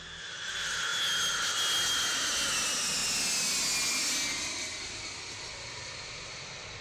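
Four-engine Boeing 707 jet passing low on approach: the engine noise builds to a loud peak, with a high whine falling in pitch as it goes by, then eases to a steady roar.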